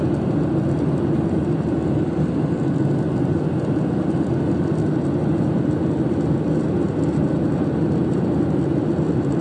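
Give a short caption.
Steady jet airliner cabin noise during the climb after takeoff: engine and airflow noise heard inside the cabin at a window seat, even and unbroken, with a faint steady whine above it.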